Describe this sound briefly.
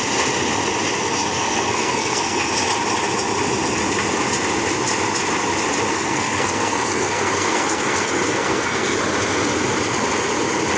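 Tractor-driven maize thresher running steadily, threshing cobs fed into its hopper: a loud, even mechanical din with the tractor engine under it.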